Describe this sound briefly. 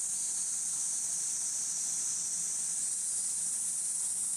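Cicadas calling in a steady, high-pitched chorus.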